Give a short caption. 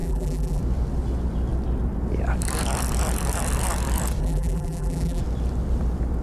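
Round baitcasting reel being cranked to wind in line on a hooked fish, its gears whirring and clicking in three spells.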